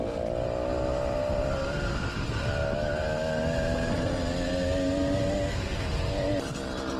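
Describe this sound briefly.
A 100cc two-stroke motorised-bicycle engine kit running under way.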